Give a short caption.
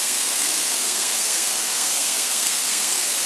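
Heavy tropical downpour.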